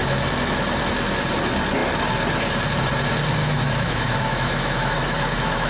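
Car engine idling steadily with the hood open, warming up to working temperature to test a newly installed thermostat and radiator-fan thermoswitch.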